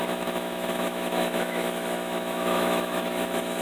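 Steady hum of a small electric motor, even and unchanging, with a faint hiss underneath.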